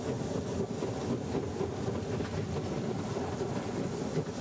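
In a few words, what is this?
steam whistle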